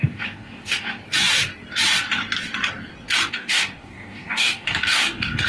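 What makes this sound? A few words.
spray can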